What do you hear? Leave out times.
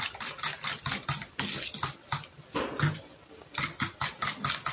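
Eggs being beaten by hand with a spoon in a plastic bowl.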